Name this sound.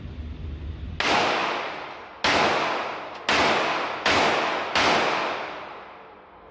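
gunshot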